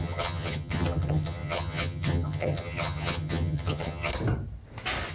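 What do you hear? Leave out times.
Consew 206RB industrial walking-foot sewing machine stitching through a few layers of thick veg-tan leather, about a quarter inch, driven by a servo motor with a speed reducer.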